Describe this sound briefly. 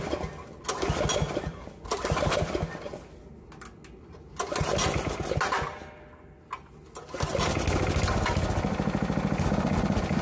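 Small engine on a Poulan Pro walk-behind cultivator being pull-started: about five short pulls.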